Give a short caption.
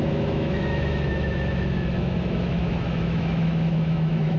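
Stock car's racing engine heard from inside the cockpit at race speed.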